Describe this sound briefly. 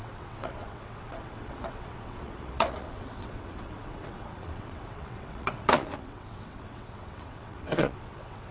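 Sharp clicks and knocks of tools and hardware being handled in a heat pump outdoor unit's open electrical compartment.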